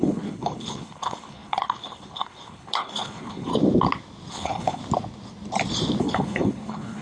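Bicycle rolling slowly over gritty asphalt: irregular small crunches and clicks from tyres and frame, with no engine.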